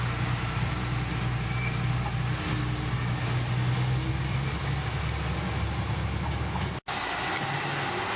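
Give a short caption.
Hitachinaka Seaside Railway KiHa 37100 diesel railcar's engine idling with a steady deep hum.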